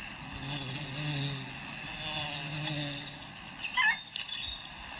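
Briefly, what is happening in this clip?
Ambience of the African bush: a steady insect chorus.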